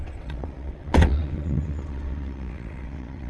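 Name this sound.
car tailgate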